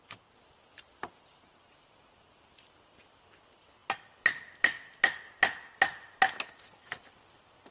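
A wooden baton striking the spine of a large knife blade to split a stick, a batoning stroke of wood on steel. After a couple of light taps, about three and a half seconds in, seven sharp strikes come in quick succession, about two to three a second, each with a short metallic ring.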